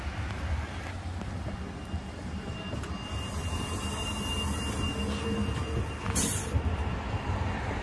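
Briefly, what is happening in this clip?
Electric low-floor trams running slowly on the rails.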